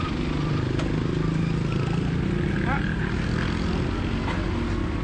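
Small utility truck's engine running, heard from its open cargo bed, a low rumble that strengthens a second or two in, with brief bits of voices.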